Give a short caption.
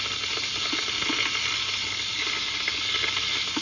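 Electric kettle heating water: a steady hiss that grows slowly louder as the water nears the boil.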